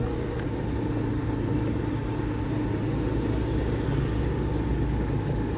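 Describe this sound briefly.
Motorcycle engine running under way in city traffic, a steady low drone whose pitch shifts a little with the throttle, with the noise of surrounding traffic.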